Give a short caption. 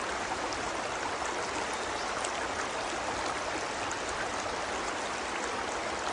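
Steady rushing noise, like running water, with faint scattered ticks.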